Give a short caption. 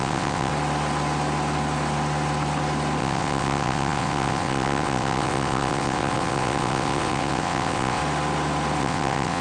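Miniature railway locomotive's engine running steadily.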